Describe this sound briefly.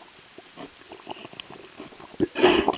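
Underwater sound picked up by a camera in its housing.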